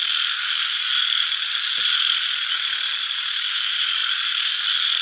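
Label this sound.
night chorus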